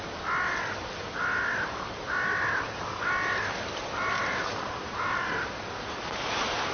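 Crow cawing six times, about one caw a second, fairly faint.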